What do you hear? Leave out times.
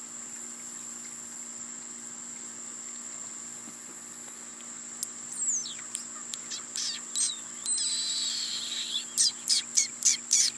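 A steady high insect drone.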